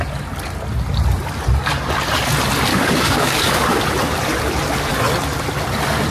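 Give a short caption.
A boat's engine runs with a steady low rumble while water rushes along the hull and wind hits the microphone.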